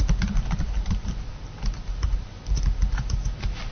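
Typing on a computer keyboard: a quick, irregular run of faint key clicks as a short terminal command is entered.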